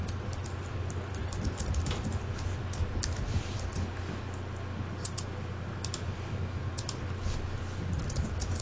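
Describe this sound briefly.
Typing on a computer keyboard: keystrokes in irregular runs and pauses, over a steady low hum.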